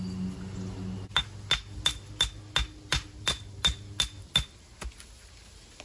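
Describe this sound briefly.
A hammer striking in stone walling.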